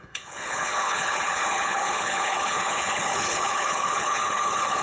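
Handheld electric heat gun switched on with a click, its fan building up over about half a second into a steady blowing hiss with a faint whine, running on its low setting.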